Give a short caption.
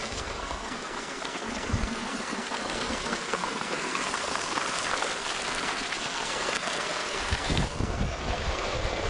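Canal water flowing, a steady continuous rush, with a few brief low rumbles.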